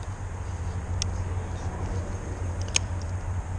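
Low, steady outdoor rumble with a faint background hiss, broken by two brief faint ticks, one about a second in and one near the end.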